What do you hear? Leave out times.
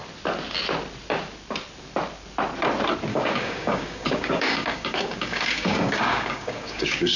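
Scattered soft knocks and thuds of someone moving about a room and handling a desk to fetch an iron cash box.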